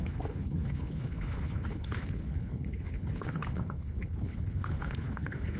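Light splashing and lapping of shallow water around a hand-held brown trout, small irregular ticks and drips over a steady low rumble.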